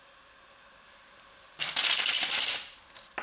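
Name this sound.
paper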